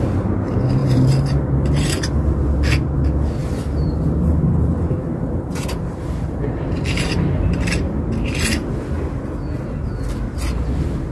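Short, irregular scraping strokes of a slim metal pointing tool drawn along mortar joints between bricks and cobbles.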